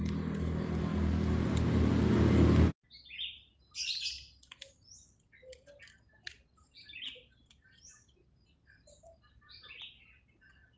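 A steady engine-like mechanical noise grows louder and cuts off suddenly about two and a half seconds in. Birds then chirp here and there, with a few small clicks from handling the plastic grinder switch near the end.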